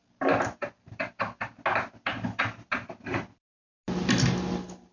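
Hand-assembly handling noises as a foosball table leg is fitted to the cabinet corner and its bolts started: a run of short clicks and scrapes at about three a second, then a few knocks and rubbing after a brief pause about four seconds in.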